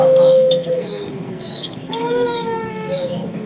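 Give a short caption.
Cat mewing in three drawn-out cries.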